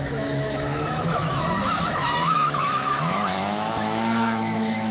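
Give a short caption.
Drift car engine revving hard, its pitch rising and falling over and over with the throttle, with tyres skidding and squealing on the pavement.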